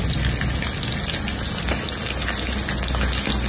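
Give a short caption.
Rohu fish steaks shallow-frying in hot oil in a kadhai: a steady sizzle dotted with many small crackles and pops.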